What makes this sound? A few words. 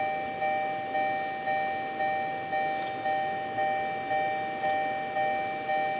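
level crossing alarm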